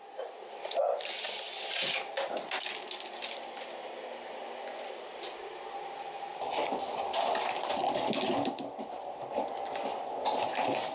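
Scattered knocks, clatters and scrapes of demolition on a tiled, prefabricated stainless steel shower niche: a few separate hits in the first three seconds, then a busier run of knocks from about seven to nine seconds and a few more near the end.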